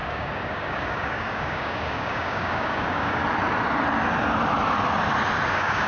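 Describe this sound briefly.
The single turboprop engine and propeller of a Cessna 208B Caravan droning steadily as the plane climbs away.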